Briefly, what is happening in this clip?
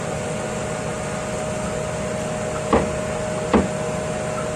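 Kitchen range hood fan running with a steady hum and a faint steady tone.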